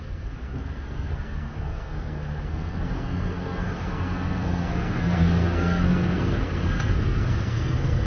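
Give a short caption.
Street traffic.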